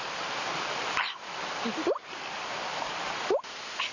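A steady rushing hiss that breaks off briefly a few times, with short rising vocal exclamations about two seconds in and again near the end.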